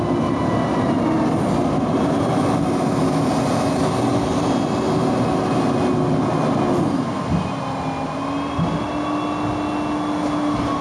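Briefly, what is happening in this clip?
2011 Peterbilt 320 garbage truck with a Wayne Curbtender body, standing still and running loudly at raised engine speed.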